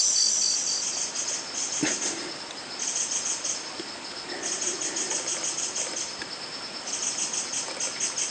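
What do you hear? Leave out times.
A chorus of insects trilling, steady and high-pitched.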